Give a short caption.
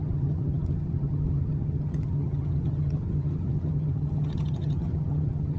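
Steady low rumble inside the cabin of an Airbus A350-900 as the jet moves on the ground, the sound of its Rolls-Royce Trent XWB engines and airframe heard from a window seat over the wing.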